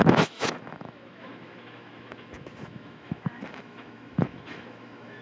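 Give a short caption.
Several sharp knocks and clatters over a steady room hum in a fast-food restaurant.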